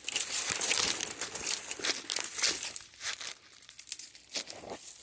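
Footsteps crunching through dry leaf litter and twigs, a dense crackle of dry leaves underfoot in the first half, thinning to scattered crunches after.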